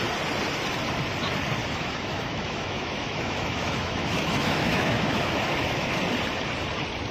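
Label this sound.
ocean waves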